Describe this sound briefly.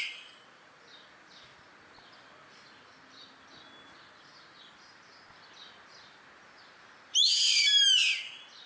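Yellow-headed caracara calling.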